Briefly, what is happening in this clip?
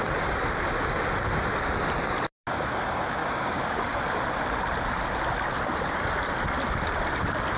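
Muddy floodwater rushing across a garden and yard in a steady wash, with wind buffeting the microphone.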